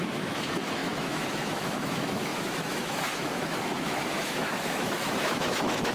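Winds of a tornado of about 200 mph tearing into a house: a loud, unbroken rush of wind, with wind buffeting the microphone.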